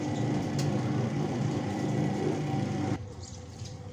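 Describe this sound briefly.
Top-loading washing machine running a wash: a steady motor hum with the churning of soapy water and clothes in the tub.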